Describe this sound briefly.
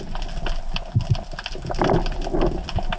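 Underwater sound picked up by a camera in its housing during a breath-hold spearfishing dive: a muffled, steady water noise with many small clicks and knocks and several louder swells.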